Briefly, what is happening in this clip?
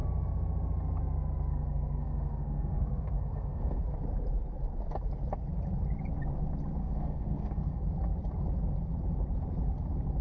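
First-generation Subaru Forester's flat-four engine running rough on only two of its four cylinders after a coil-pack failure, a loud, steady, labouring rumble with almost no power, the car standing in river water.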